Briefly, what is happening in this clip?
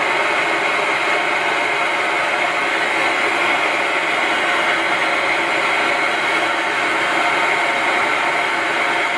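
Steady, loud white-noise hiss, unchanging throughout: the white-noise signal that shakes the silicone oil bath and keeps the droplet bouncing.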